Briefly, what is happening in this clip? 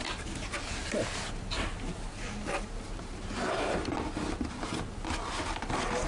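Cardboard shipping box being opened and handled: flaps rustling and scraping, with several sharp knocks.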